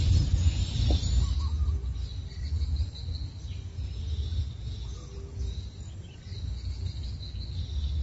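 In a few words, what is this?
outdoor ambience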